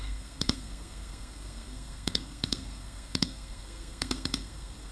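Sharp computer clicks while editing, about eight spread over a few seconds, several in quick pairs, over a faint low hum.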